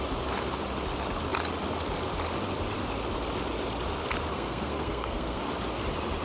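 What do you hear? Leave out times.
Mountain river rushing steadily over a small cascade and rocky shallows. A few sharp clicks stand out, from a clear plastic lure box being handled.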